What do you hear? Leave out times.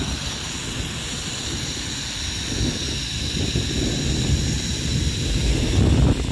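Zipline trolley running down the steel cable just after launch: a steady hiss with a faint high whine from the pulleys, over a low rush of wind.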